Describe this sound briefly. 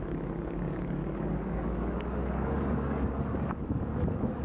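A vehicle's engine running steadily while driving along a road, heard from on board.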